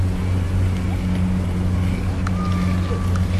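A steady, loud, low mechanical hum, like a motor running, that holds unchanged throughout.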